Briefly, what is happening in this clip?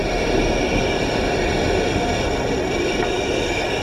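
Trolley pole of a PCC streetcar running along the overhead wire: a steady scraping whir from the pole's contact on the wire, with a few sharp clicks as it passes wire fittings.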